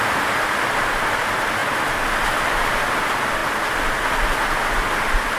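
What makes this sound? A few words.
rain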